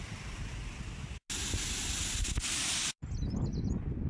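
Wind rumbling and fluttering on a phone microphone. It drops out abruptly twice, and the middle stretch is a louder, hissier gust.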